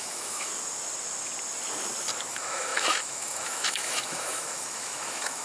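A steady, high-pitched chorus of summer insects, with a brief knock about two and a half seconds in and a sharp click about a second later.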